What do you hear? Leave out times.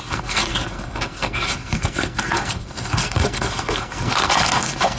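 A cardboard trading-card box being opened by hand and its foil-wrapped card packs crinkling as they are pulled out: irregular light rustles and small clicks.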